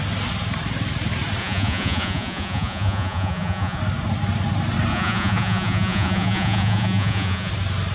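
A steady low engine hum, swelling from about four and a half to seven and a half seconds in.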